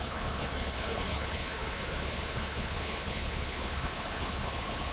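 Brent 1396 Avalanche grain cart's unloading auger running, pouring shelled corn into a semi grain trailer, with the Case IH Quad Track tractor's engine running under the PTO load: a steady rushing noise over a low engine hum.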